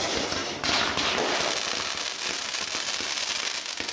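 Professional fireworks display: a dense, continuous barrage of shell bursts, launches and crackling pops, with a louder burst about half a second in.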